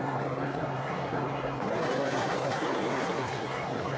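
Steady rush of sea surf and wind, swelling a little about halfway through, with a low steady hum underneath.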